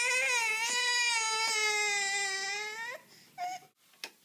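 A baby crying: one long wail that slowly drops in pitch and breaks off about three seconds in, followed by a short whimper.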